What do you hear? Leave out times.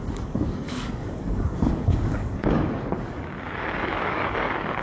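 Supreme Colour Koti Deluxe flower pot (anaar) firework fountain spraying sparks: a steady hiss with scattered crackles and pops.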